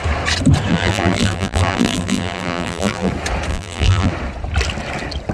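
Choppy water slapping and lapping against the side of a small boat, with scattered sharp knocks and clicks and a low rumble underneath.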